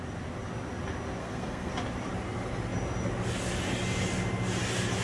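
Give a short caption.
Matsuura MC-510VG CNC vertical machining center running.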